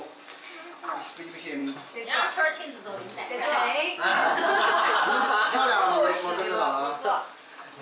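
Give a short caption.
Several people chatting and laughing together at a dinner table.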